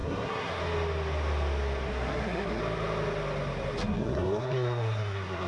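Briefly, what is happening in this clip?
Mazda Miata NB's four-cylinder engine on its stock exhaust, starting and idling.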